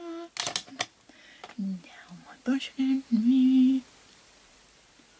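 A woman's voice, murmuring and humming to herself under her breath in short, indistinct phrases with some breathy whispered sounds, ending on a held hummed note about three and a half seconds in.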